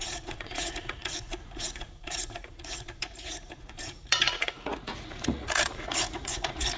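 Socket ratchet clicking in uneven runs as it turns the captive bolts on the coil cover of a GM HEI distributor, with a short pause about four seconds in.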